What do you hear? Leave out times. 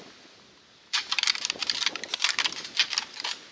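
Rattling antlers, a pair of deer antlers clashed and ground together in bursts of rapid clicking and clattering, four runs with short pauses between. This imitates two bucks sparring during the rut, to draw in a buck.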